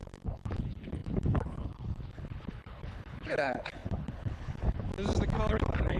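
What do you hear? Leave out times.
Wind buffeting the camera microphone in gusts, a heavy rumble that comes and goes, with short bursts of a man's voice.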